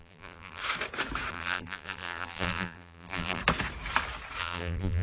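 Cardstock and paper rustling and scraping as a small paper gift box and its sleeve and cards are handled on a wooden tabletop, with a few light taps.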